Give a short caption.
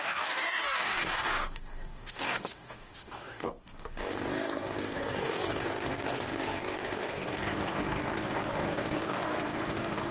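Battery-powered Ryobi electric chainsaw cutting wood, its motor whine dipping in pitch again and again as the chain bogs down in the cut.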